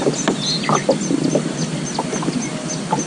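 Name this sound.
knocks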